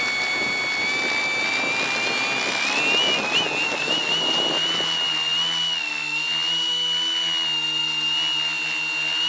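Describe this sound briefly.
Quadcopter's electric motors and propellers, heard close up from the camera on board.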